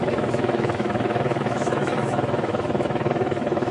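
Helicopter in the air, its rotor beating in a steady, rapid chop.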